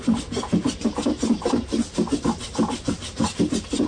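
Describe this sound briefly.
Small 3D-printed quadruped robot dog walking on a tabletop: its hobby leg servos whirring in quick repeated strokes while its feet tap and scuff on the table in a steady, rapid rhythm.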